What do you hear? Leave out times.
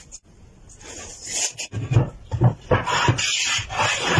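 Hand woodworking at a bench: two long stretches of steady scraping and cutting noise.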